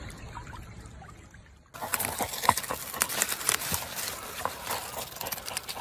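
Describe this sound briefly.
Water trickling around a husky lying in a shallow stream.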